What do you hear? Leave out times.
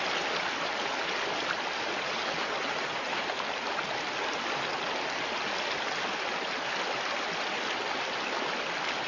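Stream or brook running steadily, an even, unbroken babble of water.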